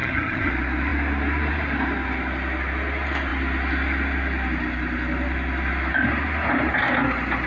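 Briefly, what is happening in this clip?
Tata Hitachi excavator's diesel engine running steadily, with three bouts of crunching and scraping as the bucket digs into soil and roots.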